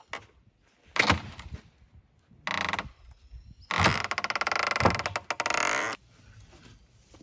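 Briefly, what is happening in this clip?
Old wooden pen boards being pried and pulled apart with a long metal bar: several sharp knocks and cracks.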